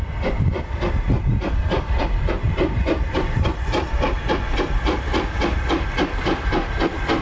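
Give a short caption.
Steam tank locomotive hauling a train away under load, its chimney exhaust beating in a fast, regular rhythm over steam hiss.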